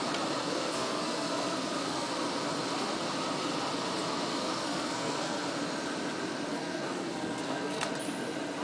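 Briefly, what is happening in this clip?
Sankosha DF-050 garment form finisher's blower running steadily, blowing air through the jacket on the body form, with faint voices in the background.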